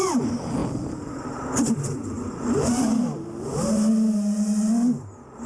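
A 5-inch FPV quadcopter's motors and Ethix S5 three-blade polycarbonate props whining, the pitch rising and falling as the throttle is worked. Near the end the throttle is briefly chopped, the sound dropping and sinking in pitch, then punched back up.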